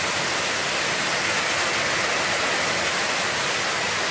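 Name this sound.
rain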